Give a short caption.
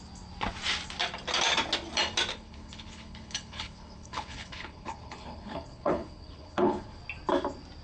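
Dishes and utensils clinking and knocking in irregular, scattered taps.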